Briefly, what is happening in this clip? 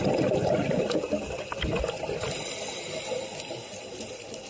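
Scuba diver breathing through a regulator underwater.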